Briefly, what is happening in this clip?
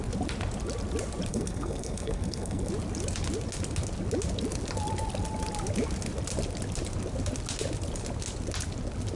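Layered woodland ambience: an owl hooting.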